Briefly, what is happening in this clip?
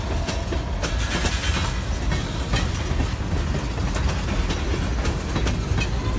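CSX mixed freight train's cars rolling past on the rails. Their wheels click over the rail joints over a steady low rumble.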